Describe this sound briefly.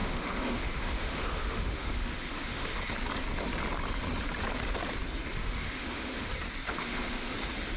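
Mountain bike descending a dirt jump trail: wind rushing over the action camera's microphone and tyres rolling on dirt, with occasional knocks and rattles from the bike.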